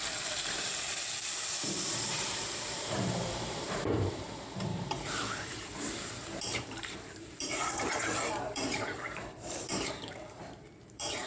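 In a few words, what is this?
sizzling pan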